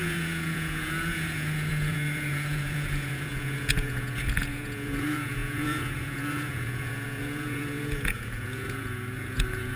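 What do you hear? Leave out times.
Arctic Cat snowmobile engine running, heard from on board, its pitch wavering up and down with the throttle over a steady hiss. A few sharp clicks and knocks come through now and then.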